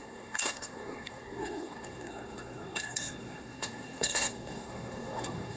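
Utensils clinking and knocking against dishes: about seven short, sharp clinks, the loudest two in the first second and a cluster about four seconds in.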